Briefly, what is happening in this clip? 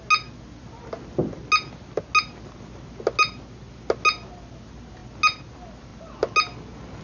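CellPro PowerLab 8 battery charger beeping as its front-panel buttons are pressed: about a dozen short beeps, all at the same high pitch, at uneven intervals, each with a faint button click.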